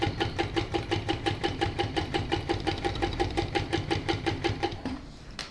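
ProSew 1933B industrial walking foot sewing machine stitching a seam at a steady rhythm of about eight stitches a second. It stops about five seconds in, followed by a single click.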